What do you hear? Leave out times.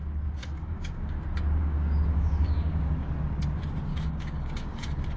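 Small metal clicks and scrapes of bolts and nuts being fitted by hand through an exhaust tip to hold a homemade paint-can silencer.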